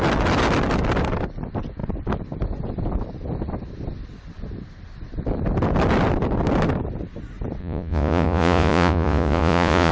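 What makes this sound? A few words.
wind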